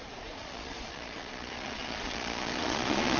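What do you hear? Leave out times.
Electric locomotive-hauled passenger train, MÁV 433 187, running into a station.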